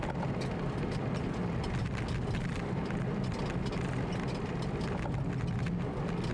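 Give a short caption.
Inside the cabin of a Citroën Visa II Spécial, its air-cooled flat-twin engine runs steadily as the car drives along, with road noise and frequent small clicks and rattles from the car.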